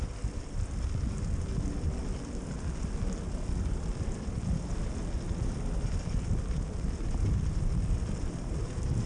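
Wind buffeting the microphone of a bicycle-mounted camera while riding, a steady, loud low rumble that keeps fluctuating.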